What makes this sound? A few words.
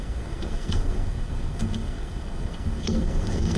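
drill pen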